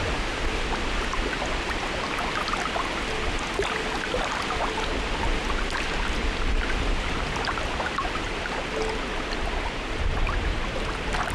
Barragem, Miranda do Douro, Portugal - Barragem em Miranda do Douro
Barragem de Miranda do Douro. Mapa Sonoro do rio Douro. Miranda do Douro, Power Plant. Douro River Sound Map
16 May